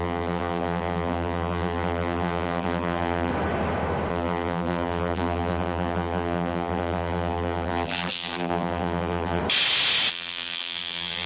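CP Rail diesel locomotives running with a steady low engine drone. About eight seconds in there is a short hiss of air, then near ten seconds a loud hiss of released compressed air that lasts about two seconds and cuts off.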